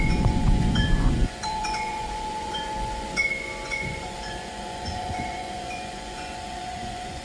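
Soft chime tones struck at irregular moments, each ringing on and fading, the whole growing gradually quieter. A low background rumble under them stops suddenly about a second in.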